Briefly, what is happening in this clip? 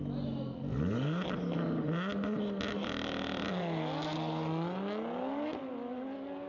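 A Volkswagen Golf 7R fitted with an Audi RS3 turbocharged five-cylinder engine and a tuned Audi RS3 sedan launch side by side in a drag race. Both engines are held at steady raised revs on the line, with sharp cracks.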